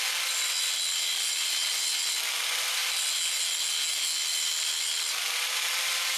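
Angle grinder grinding a broken bolt stub flat on a header exhaust flange: a steady, high grinding hiss with a thin whine from the spinning disc and motor.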